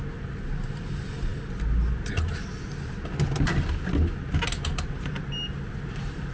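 A few knocks and clicks as a newly fitted plastic plug and tools are set down on a desk, the loudest about four seconds in, over a steady low hum.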